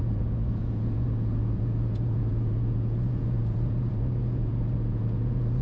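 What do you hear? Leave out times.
Car engine and road noise heard from inside the moving car.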